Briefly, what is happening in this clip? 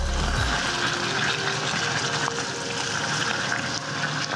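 Range Rover's tyres churning through wet mud and water with a steady splashing hiss, and a faint engine note underneath.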